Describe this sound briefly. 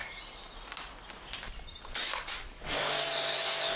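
Several sharp clicks and knocks as the pressure washer's gun and lance are handled.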